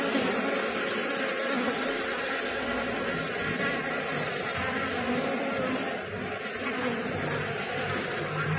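Honeybees buzzing around the entrance of a nucleus hive as a small swarm settles into it: a steady, wavering hum.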